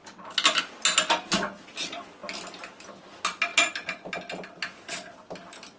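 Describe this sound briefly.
Socket ratchet clicking in short, irregular runs, with metal clinks, as the bolts of a snowmobile drive pulley's outer sheave are drawn down a little at a time to seat the belt.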